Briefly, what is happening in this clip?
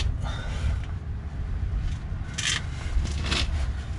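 A steering rack being manoeuvred under a car.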